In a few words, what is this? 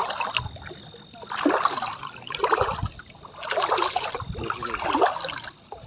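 wading footsteps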